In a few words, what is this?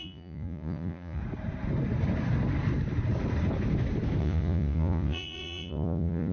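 vehicle horn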